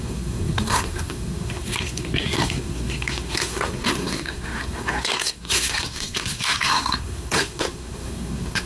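Foil-covered paperboard cosmetics box being handled and opened by hand, with a blush compact slid out: scattered sharp clicks, scrapes and crinkles, busiest in the second half.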